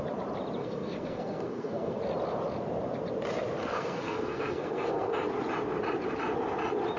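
Boxer dog panting hard, out of breath from running, with quick rhythmic breaths of about three a second that become distinct about halfway in.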